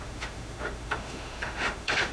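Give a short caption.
Light metal clicks and ticks from a VISM handgun sight pusher as its T-handle screw is turned to push a rear sight across a Glock slide's dovetail.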